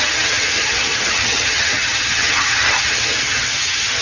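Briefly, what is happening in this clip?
Hand-held shower head spraying a steady stream of water over a wet cat and onto the bathtub.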